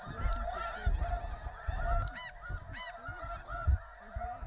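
A large flock of snow geese calling overhead: a dense, continuous chatter of short high honks, with a few louder, nearer calls standing out, and low rumbling bursts underneath.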